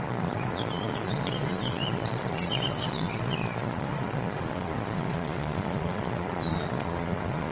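Small bird chirping, a quick run of chirps about one to three seconds in and a single falling chirp near the end, over a steady outdoor rushing noise.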